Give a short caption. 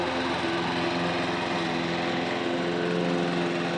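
Small gasoline lawn mower engine running steadily.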